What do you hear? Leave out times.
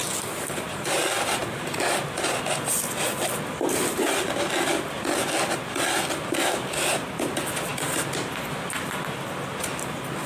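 Solid mothball cakes being crushed and crumbled between the fingers: irregular clusters of crunching cracks and gritty scraping.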